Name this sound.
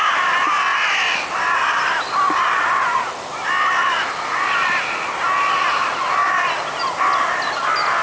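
crow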